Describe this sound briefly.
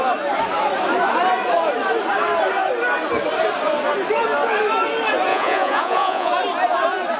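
A large crowd of men's voices talking and calling out over one another in a dense, unbroken babble, steady in loudness throughout.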